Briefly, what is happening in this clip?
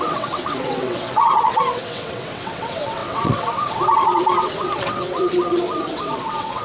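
Zebra dove (perkutut) singing.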